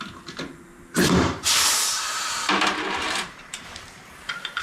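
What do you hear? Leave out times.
Pneumatic rivet squeezer setting a rivet.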